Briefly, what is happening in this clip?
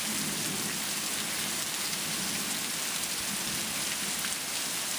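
Heavy, steady rain, with runoff splashing on concrete.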